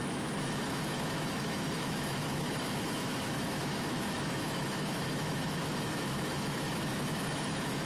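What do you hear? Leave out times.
Jet-turbine noise on an aircraft ramp: a constant rushing roar with a steady, unchanging whine layered over it.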